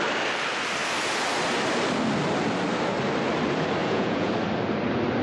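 A formation of Aermacchi MB-339 jets, each with a single turbojet, passing low overhead: a loud, steady jet roar that grows duller after about a second as the formation moves away.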